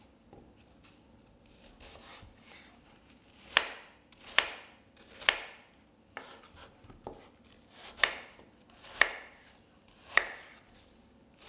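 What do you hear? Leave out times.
Kitchen knife cutting apple on a wooden cutting board.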